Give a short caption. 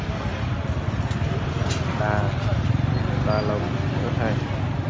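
Busy open-air market ambience: a steady low rumble of traffic with snatches of people talking nearby.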